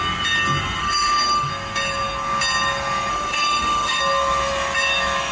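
Steam locomotive bell on Sierra Railway No. 28 ringing steadily as the engine rolls past in reverse, struck about eight times, each stroke ringing on, over a steady hiss of escaping steam.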